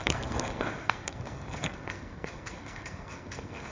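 Metal pipe rolled by hand over a slab of modelling clay on a wooden tabletop, making a few sharp clicks and knocks in the first two seconds, then only faint scattered ticks.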